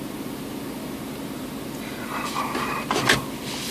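Steady low hum of a stationary car's idling engine heard inside the cabin. Near the end, a brief faint sound and then a single sharp click.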